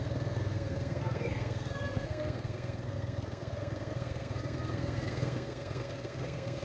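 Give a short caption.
Small motorbike engine running steadily at low speed, with a couple of brief knocks along the way.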